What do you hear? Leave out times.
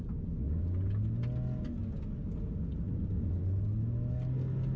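Naturally aspirated Suzuki Alto Lapin's 660 cc three-cylinder engine heard from inside the cabin, revving up hard in short bursts and dropping back again and again as the car accelerates between turns and slows for the next one. A few sharp clicks and knocks come through now and then.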